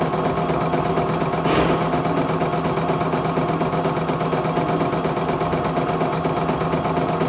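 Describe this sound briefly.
CNY E900 portable embroidery machine stitching a design, its needle running at a rapid, even pace while the hoop carriage moves the fabric.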